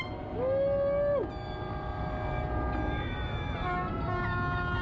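Many boat horns blowing at once, overlapping steady tones of different pitches, with one loud horn blast starting about half a second in and lasting nearly a second.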